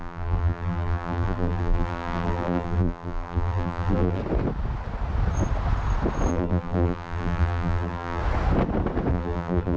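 Wind buffeting the microphone of a moving bicycle, mixed with steady car traffic on the adjacent roadway; the rumble surges unevenly as gusts and passing cars come and go.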